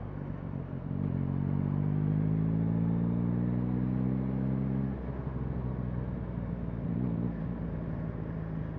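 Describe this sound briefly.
Yamaha MT-09's 890 cc inline three-cylinder engine heard from the saddle while riding, shifting through the gears.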